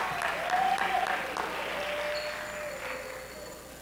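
Audience applause with one person's hand claps close to the microphone, about three or four claps a second. The close claps stop about one and a half seconds in, and the applause then dies away.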